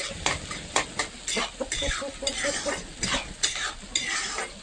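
Onions and green chillies frying in oil in a heavy-bottomed kadhai, sizzling, while they are stirred in quick, repeated strokes that scrape and knock the utensil against the pan.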